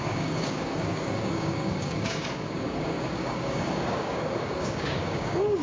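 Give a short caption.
Steady mechanical drone and rumble of a parked airliner and its jet bridge, heard while walking off the plane up the jet bridge, with a few light knocks.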